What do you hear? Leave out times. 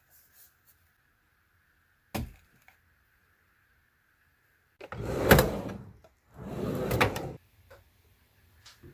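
Hands fitting hook-and-loop strips to a telescope's base panel and pressing the hand controller onto them.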